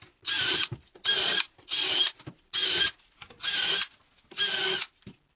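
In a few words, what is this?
drill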